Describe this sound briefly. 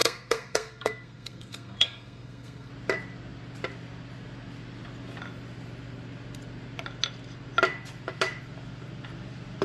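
Sharp metallic clinks and taps in scattered clusters from a 305 V8's crankshaft and connecting rods being worked on during teardown.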